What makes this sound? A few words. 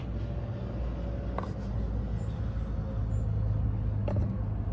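hand tools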